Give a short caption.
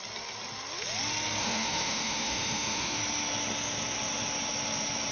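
Cordless drill boring through the wooden head block of a guitar body, its bit guided by a stainless steel bushing in an aluminium drilling jig.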